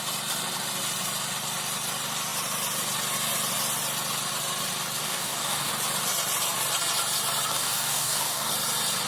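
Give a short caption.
Neva walk-behind tractor's small single-cylinder petrol engine running steadily under load, driving a Zarya rotary disc mower through grass and weeds.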